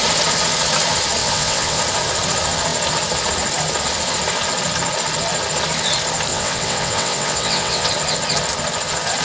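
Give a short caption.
Round farsi puris deep-frying in hot oil in a metal kadai.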